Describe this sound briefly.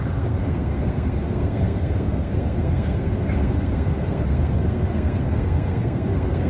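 Steady low mechanical rumble of a railway station.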